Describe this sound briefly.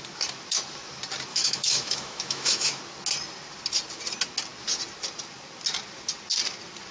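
Aviation tin snips cutting thin sheet-metal strips: a steady run of sharp metallic snips and clicks.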